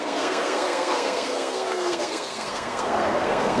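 Stock car V8 engines running as race cars pass on track, their pitch sliding gradually lower as they come off speed after the checkered flag.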